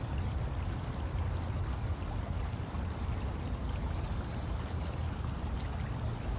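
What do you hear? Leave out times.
Steady outdoor background noise, heaviest in a low rumble with an even hiss above it, and a few faint, short, high bird chirps.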